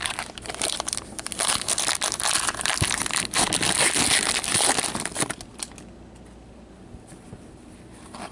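A shiny foil hockey card pack wrapper being torn open and crinkled as it is pulled off the cards. The crinkling starts just under half a second in, goes on for about five seconds, then stops.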